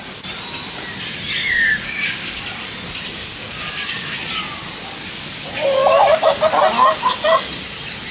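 Domestic hens clucking as they forage, with a quick run of clucks about two-thirds of the way through. Small birds chirp in the background.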